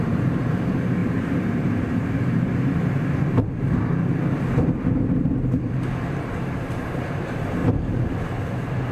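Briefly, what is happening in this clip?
Steady rumble of a moving passenger train heard from inside the carriage, with a few faint knocks from the running gear.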